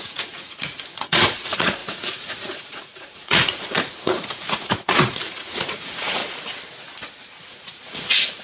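Plastic top engine cover of a VW 2.0 TDI diesel being popped off its mounts and lifted away: a string of sharp plastic knocks and snaps with rustling in between, the loudest near the end.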